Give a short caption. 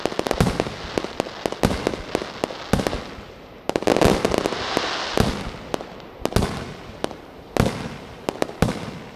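Aerial firework shells bursting one after another, each a sharp bang with crackling between them.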